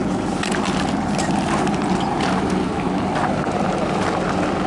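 Footsteps on loose stony ground, irregular steps and small clicks of stones over a steady background noise.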